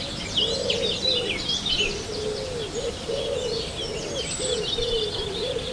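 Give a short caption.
Birdsong: high chirps and two quick rapid trills over low, repeated wavering calls.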